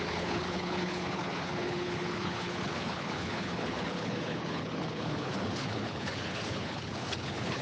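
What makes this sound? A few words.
semi-truck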